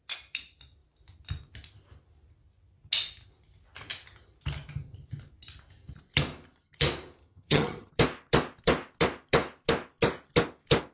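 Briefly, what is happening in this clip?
Plastic tool cases and tools being rummaged and handled.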